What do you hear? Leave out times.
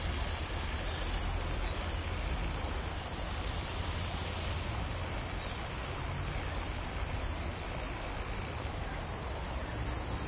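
Tropical rainforest insect chorus: a steady high-pitched buzz of many insects.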